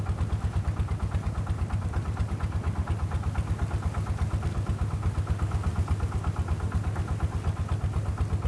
Fangyuan Township, Changhua County - Small truck traveling on the sea
Small truck traveling on the sea, Zoom H6